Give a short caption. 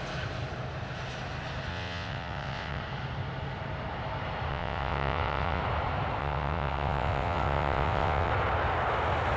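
Airbus A320 jet engines as the airliner lands and rolls out on the runway.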